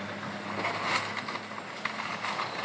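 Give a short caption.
Caterpillar 365B L excavator's diesel engine running steadily as it demolishes a brick building.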